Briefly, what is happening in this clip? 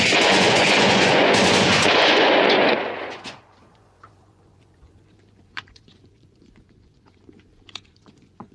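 Sustained automatic gunfire in a film battle scene.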